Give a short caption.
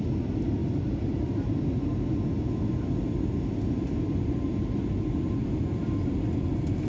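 Steady low rumble of an airliner's engines and airflow heard inside the passenger cabin, even throughout with no sudden changes.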